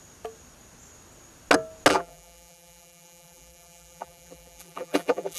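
PVC pipe and tee fittings knocking: two sharp, hollow knocks with a brief ring about two seconds in, then a run of lighter clacks and handling rustle near the end.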